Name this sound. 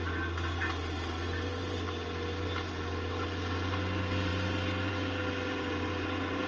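skid-steer loader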